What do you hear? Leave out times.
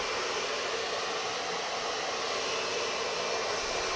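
Steady rush of air from an electric blower, with a faint motor whine, blowing onto a long grey T-shirt and making it flap.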